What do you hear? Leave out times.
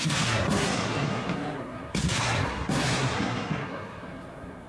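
Aerial firework shells bursting overhead.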